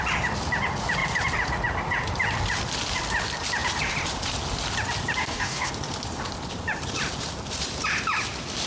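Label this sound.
animal call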